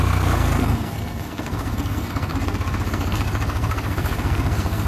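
Swaraj 735 FE tractor's three-cylinder diesel engine running as the tractor drives on steel cage wheels, louder for about the first second, then settling to a steady, fast pulsing beat.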